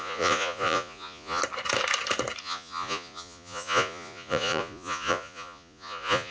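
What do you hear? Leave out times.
A chocolate Labrador retriever eating dry kibble from a plastic slow-feeder bowl: bouts of crunching and many sharp clicks as it picks the pieces out, broken by a few short pauses.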